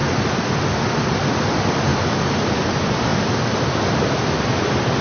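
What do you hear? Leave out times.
River rapids and a small waterfall.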